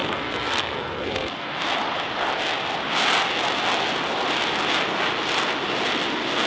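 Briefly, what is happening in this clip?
Jet engines of F/A-18 Super Hornets running up and accelerating down the runway for a formation takeoff.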